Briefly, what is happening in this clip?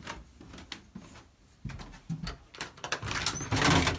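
House front door being unlocked and pulled open: a string of sharp clicks and knocks from the lock and handle.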